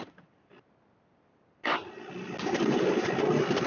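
Video-call audio dropping out: dead silence with a faint click, then a sharp click about two seconds in as the presenter's microphone comes back. A rising rustle of microphone and room noise follows.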